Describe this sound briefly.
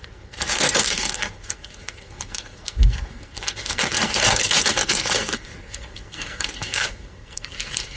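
Clear plastic bag crinkling and rustling in several short bursts, with quiet stretches between, as patchouli incense sticks are handled and bagged by hand.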